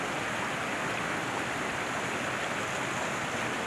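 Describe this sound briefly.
Small waterfall and stream running steadily.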